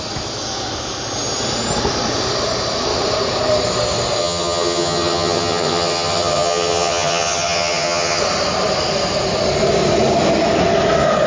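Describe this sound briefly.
JetCat P-160SX model turbine engine of an RC Eurofighter running, a high whine over a jet rush.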